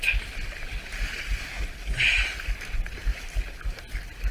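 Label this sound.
kayak paddle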